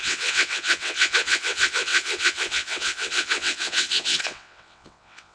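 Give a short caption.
Hand saw cutting firewood in quick back-and-forth strokes, in about six bouts with short pauses between.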